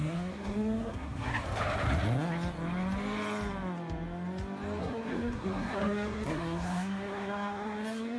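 Rally car engines revving hard as the cars accelerate out of a tight corner, the pitch climbing and dropping several times with the gear changes. A short burst of tyre noise comes about one and a half seconds in.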